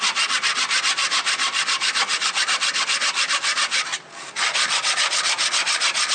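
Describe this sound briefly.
Hand saw cutting through a wooden board in a steady run of quick rasping strokes.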